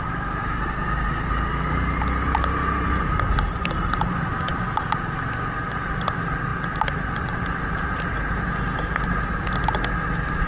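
Motorcycle riding slowly through rain on a wet, muddy road: a steady low engine hum, with scattered sharp ticks of raindrops striking the helmet-mounted camera.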